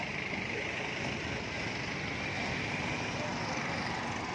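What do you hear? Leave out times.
Traffic on a city road: a truck and auto-rickshaws passing.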